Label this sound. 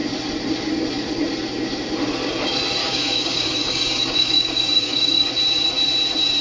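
bandsaw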